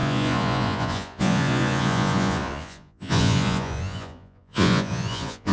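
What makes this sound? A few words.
impact wrench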